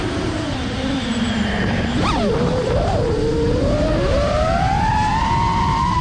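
Whine of a 5-inch FPV quadcopter's brushless motors and props (iFlight Nazgul Evoque F5), its pitch rising and falling with the throttle. It starts low after a sharp drop, blips briefly about a third of the way in, then climbs and holds high through the second half, over a low rushing noise.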